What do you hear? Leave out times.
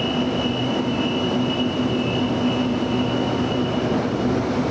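Double-deck electric suburban train in an underground station, running with a steady hum.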